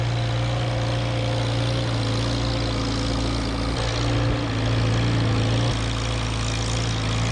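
Farmall Super A tractor's four-cylinder gasoline engine running steadily as the tractor pushes snow with its blade.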